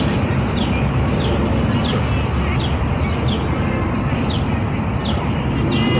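Birds chirping in short notes that slide down in pitch, about twice a second, over a loud, steady low rumble.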